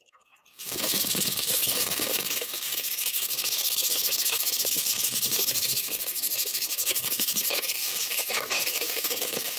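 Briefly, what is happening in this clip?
Steady abrasive scrubbing or sanding, a dense rasping hiss made of rapid strokes.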